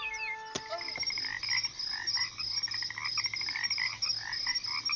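Chorus of frogs croaking, many calls overlapping, starting about a second in. Just before, a single sharp click cuts off a few held tones.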